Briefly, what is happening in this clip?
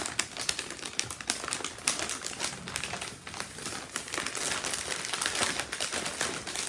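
Paper wrapping being crinkled, crumpled and pulled open by hand as a doll is unwrapped.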